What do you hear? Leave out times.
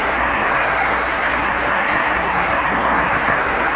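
A large audience applauding in a lecture hall.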